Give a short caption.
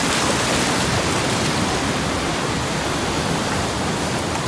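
Ocean surf breaking and washing up a sandy beach.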